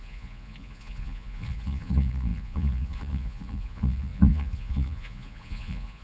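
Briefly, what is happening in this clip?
Racing canoe under paddle: water sloshing and knocking against the hull, picked up by an action camera mounted on the boat. It comes as irregular low rumbling surges with a few sharp knocks.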